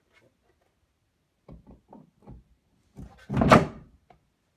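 Skateboard complete being hung on a wall-mounted hanger: a few light knocks, then a louder clatter lasting about half a second as the truck slides onto the hanger's threaded posts and the board settles against the wall.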